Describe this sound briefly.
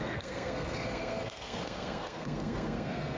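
Badminton rally.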